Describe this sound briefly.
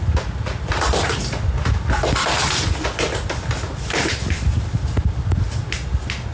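Carrion crow bathing in a plastic bucket of water: repeated bouts of splashing and wing flapping, with short pauses between them.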